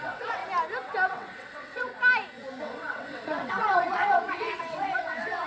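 Several people talking over one another: overlapping, indistinct chatter.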